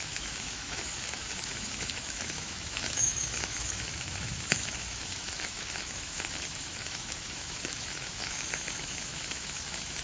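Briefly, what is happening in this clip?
Steady rain falling, an even hiss with scattered ticks of single drops.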